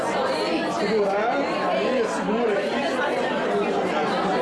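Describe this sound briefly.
Many people talking at once in a crowded room: a steady, loud babble of overlapping conversations with no single voice standing out.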